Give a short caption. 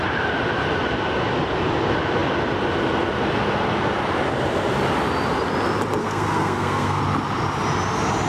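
Jet airliner engines at an airport, a continuous rumble mixed with road traffic.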